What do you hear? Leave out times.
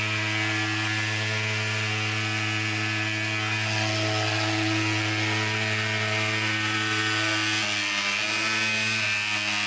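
Handheld thermal fogging machine, its pulse-jet engine running with a loud, steady buzzing drone as it pours out dense white fog.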